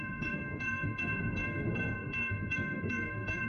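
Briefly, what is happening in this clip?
Railroad crossing warning bell ringing in a rapid, steady pulse as the crossing signals activate for an approaching train.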